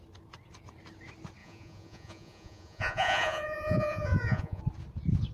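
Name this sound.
rooster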